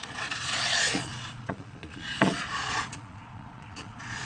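Pencil point scratching across an MDF board as a homemade wooden-strip compass is swung round to draw a circle, in about three scraping strokes of a second or so each, with a few light knocks between them.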